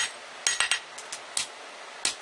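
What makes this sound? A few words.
hammer on anvil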